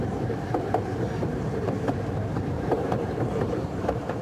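Miniature railway train running along its 12.25-inch gauge track, heard from aboard: a steady rumble of the wheels on the rails, with a sharp click roughly once a second as they pass over rail joints.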